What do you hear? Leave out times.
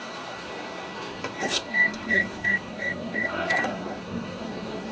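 Car sounds from a Daihatsu Sigra.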